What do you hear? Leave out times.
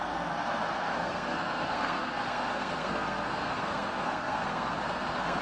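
Heavy farm machinery engines running steadily.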